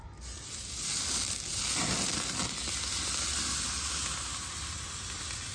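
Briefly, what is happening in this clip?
A whole fish sizzling steadily on a charcoal grill grate; before that, a chef's knife scoring the fish on butcher paper, with scattered knocks and paper crinkles.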